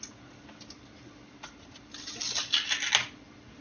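Baking paper and crisp oven-baked potato chips rustling and crinkling as they are picked over on a baking tray: a few light clicks, then a short spell of dense crinkling about two seconds in, over a faint steady hum.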